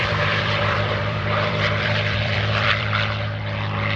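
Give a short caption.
P-51D Mustang's Packard Merlin V-12 engine and propeller running steadily in flight.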